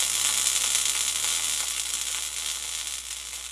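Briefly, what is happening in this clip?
MIG welding arc laying an overhead fill bead on steel with .035" ER70S6 wire at about 20 volts and 300 inches per minute: the steady crackle of short-circuit transfer.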